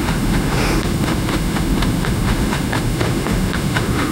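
Pet rabbit chewing its food: faint, quick crunching clicks at about four a second, with one sharper click about a second in.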